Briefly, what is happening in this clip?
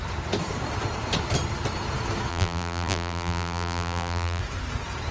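Heavy diesel dump truck engine running with a steady low rumble.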